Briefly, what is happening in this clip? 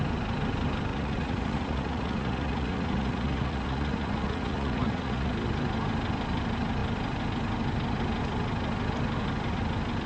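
Steady, even engine hum of idling motor vehicles.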